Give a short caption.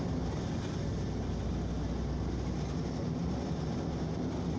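Cabin noise of a moving LiAZ-5292.22 city bus: steady engine and road noise.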